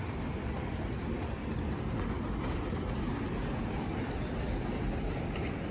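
Steady low rumble of city street noise from electric trams and traffic, without any single distinct event.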